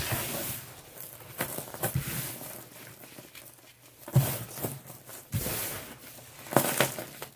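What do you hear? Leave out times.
Hands crushing and crumbling a dried slab of lemon-scented cleaning powder (Comet, baking soda, oxygen cleaner and chalk): soft, crisp crunches and sandy hissing of powder sifting through the fingers, coming in uneven bursts.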